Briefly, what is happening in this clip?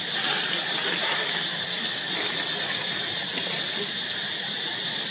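Steady insect chorus, a constant high-pitched buzz.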